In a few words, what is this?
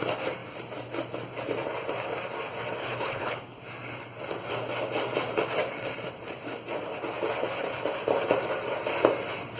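shaving brush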